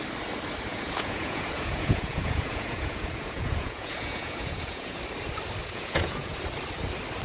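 Strong storm wind rushing through trees, with gusts buffeting the microphone and a couple of sharp clicks.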